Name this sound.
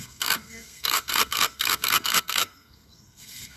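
balloon burner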